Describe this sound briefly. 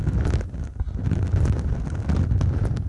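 Short, rough beard stubble scraped directly against a pair of small microphone capsules, giving a scratchy rasp with a deep rumble from the contact.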